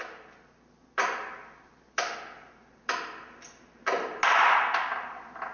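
Hard, echoing impacts about once a second, each ringing briefly and growing louder, with a quicker run of hits and the loudest, heaviest one about four and a half seconds in.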